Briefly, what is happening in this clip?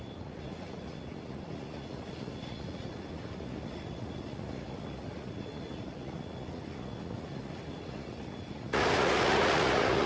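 Jet aircraft engines running on an aircraft carrier flight deck.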